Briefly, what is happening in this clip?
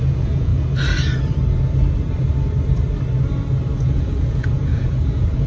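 Steady low rumble of a truck's engine and tyres, heard from inside the cab while driving.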